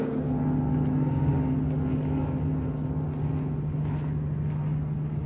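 Outboard motors of bass boats running on the water. One engine's drone fades away about halfway through, while another outboard holds a steady low hum as it moves slowly.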